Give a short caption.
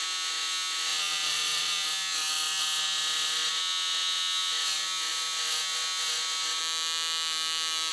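Russian-made MK-17 model diesel (compression-ignition) engine running flat out on a test stand at about 9,700 rpm, a steady even-pitched buzz.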